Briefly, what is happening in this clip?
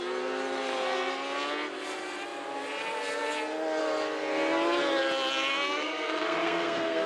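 Several racing superbike engines passing at speed, overlapping, their pitch rising and falling as the riders open and close the throttle and change gear.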